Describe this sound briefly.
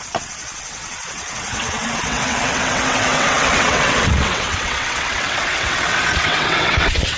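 Land Rover Discovery 4x4 crawling down a rocky track and passing close by: a low engine note and tyres crunching over stones grow louder.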